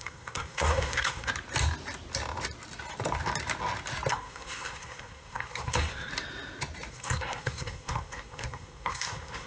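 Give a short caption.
Irregular clicks, taps and light rattles of a charger circuit board and its wire connectors being handled and worked out of a hard plastic radio housing, with a few sharper knocks along the way.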